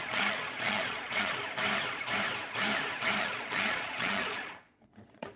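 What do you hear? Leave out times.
Food processor running, its blade churning a coarse smoked herring and vegetable mix.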